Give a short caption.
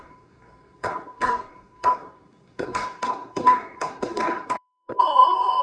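A slow clap by a small group.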